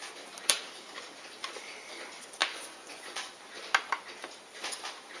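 Small, sharp, irregular clicks and taps from a watch movement and fine watchmaker's tools being handled on a movement holder, the loudest about half a second in.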